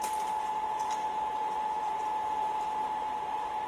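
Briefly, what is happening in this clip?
Class 460 'Pantograf' electric multiple unit standing with its auxiliary machinery running.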